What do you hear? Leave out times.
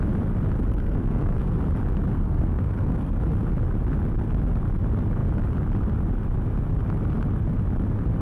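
Can-Am Spyder F3 cruising at highway speed: a loud, steady rumble of engine and wind noise.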